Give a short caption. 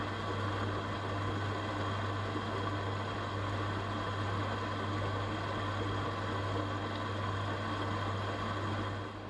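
AEG 8000 Series Lavamat front-loading washing machine running a wash: the drum tumbling wet laundry while water streams into it, over a steady low hum.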